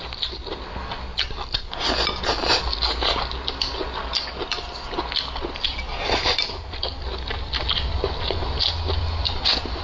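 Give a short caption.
Close-miked eating: a person biting and chewing braised pork trotter with rice, a dense run of short clicks and smacks throughout.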